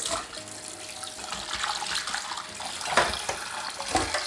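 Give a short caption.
Kitchen tap running into a stainless steel bowl of seafood in a sink.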